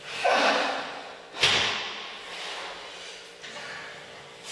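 Metal gym weights clank once, sharply, with a brief ring, during dumbbell skull crushers and cable pressdowns. Two swelling rushes of noise come about half a second in and near the end.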